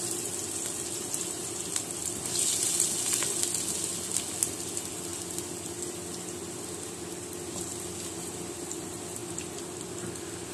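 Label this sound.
frying onions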